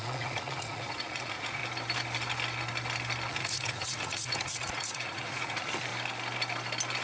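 Metal lathe running with a steady hum while a 3/4-inch reamer cuts through the bore of an oiled casting, with a few sharp clicks of chips about three and a half to four and a half seconds in.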